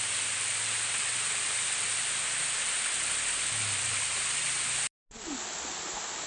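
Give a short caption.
Steady rush of a waterfall splashing onto rocks, loud and close.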